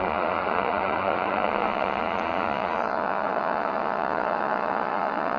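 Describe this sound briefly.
Tecsun PL-600 shortwave receiver on the 10 m amateur band in SSB mode: steady hiss and static with a weak, garbled single-sideband voice of a distant ham station calling CQ DX, over a steady low hum.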